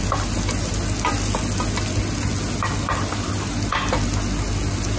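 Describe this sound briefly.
Sun-dried tomatoes, garlic and chilli flakes frying in butter in a pan, a steady sizzle, while a utensil stirs them, knocking against the pan in irregular sharp clicks.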